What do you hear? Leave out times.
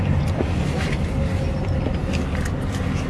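Car engine idling, a steady low rumble heard from inside the cabin, with a few faint taps and clicks over it.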